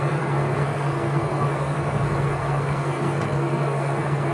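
Metal lathe running with a steady, loud, low hum, with no cutting or knocks.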